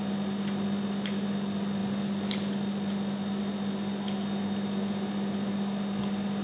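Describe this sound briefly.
Close-up eating sounds of honey-garlic chicken wings eaten by hand: chewing and squishy mouth noises, with scattered sharp smacks and clicks, over a steady low hum.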